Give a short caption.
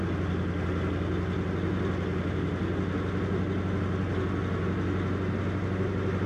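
Amphibious Assault Vehicle's diesel engine running steadily with a deep hum. Its pitch and tone change abruptly a few times.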